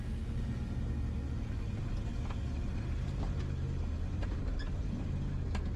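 Ford Bronco's engine running steadily under load as it crawls up a steep slickrock ledge, heard from inside the cab, with a few scattered sharp clicks.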